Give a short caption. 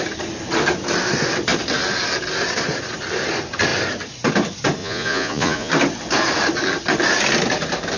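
Tamiya Mini 4WD car on a Super FM chassis running laps on a plastic Mini 4WD track: a steady rapid clatter with many irregular sharp clicks as it runs along the track sections.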